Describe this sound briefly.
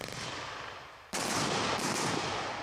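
Firework cake of 30 mm tubes firing shot after shot.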